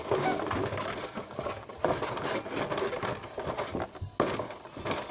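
Busy clatter and rubbing of small hard objects being handled, with many quick knocks close together.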